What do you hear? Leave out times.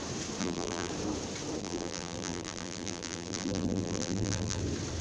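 Hail and rain pelting stone paving and a stone table in a steady patter.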